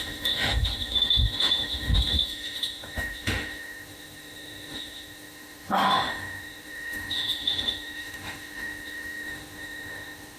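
A small dog barks once, sharply, about five and a half seconds in. Before it come a few light knocks.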